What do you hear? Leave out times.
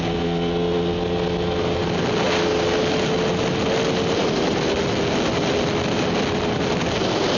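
Small-capacity race motorcycle engine running at high revs under a strong rush of wind over the onboard microphone.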